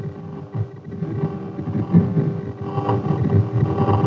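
Audio return from the AN/TPS-25 ground surveillance radar, the Doppler sound of moving light wheeled vehicles. It is a steady hum with an irregular, fluttering low rumble over it.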